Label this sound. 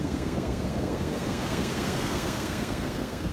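surf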